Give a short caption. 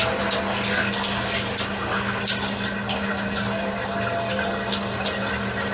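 Water spraying from a handheld shower head onto a person's body, a steady hiss with scattered sharper splashes and drips. A steady low hum runs underneath.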